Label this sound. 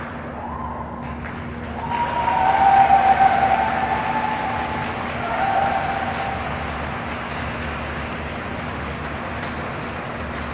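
audience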